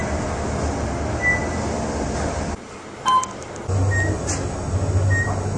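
Otis elevator floor-passing beeps: a short high beep about every second and a half as the car travels, over the low hum of the moving car. About halfway through, a single brief chime rings, and then the short beeps carry on at a slightly lower pitch.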